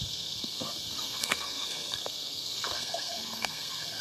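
Steady high chorus of insects, with a few sharp clicks, the loudest about a second in.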